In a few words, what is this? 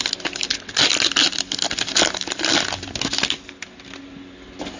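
card pack wrapper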